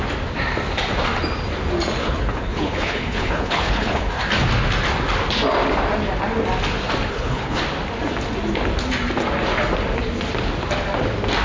In der Stadtbibliothek. Der Klang von Bücherwagen und elektronischen Registriergeräten, Stimmen und Schritten in der ansonsten gedämpften Grundatmosphäre.
Inside the city library.
Projekt - Stadtklang//: Hörorte - topographic field recordings and social ambiences